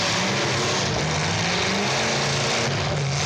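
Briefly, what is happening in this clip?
Several car engines running and revving at once, their pitches rising and falling unevenly, from stock cars in an arena event such as a demolition derby.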